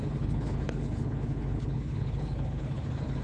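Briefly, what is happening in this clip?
Heavy truck's diesel engine idling steadily.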